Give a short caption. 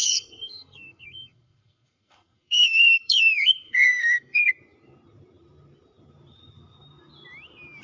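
Oriental magpie-robin singing.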